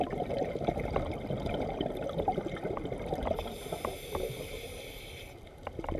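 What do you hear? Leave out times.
A scuba diver breathing through a regulator underwater.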